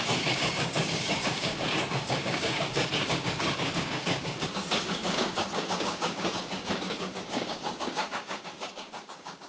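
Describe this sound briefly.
Steam train running along, heard from a carriage doorway.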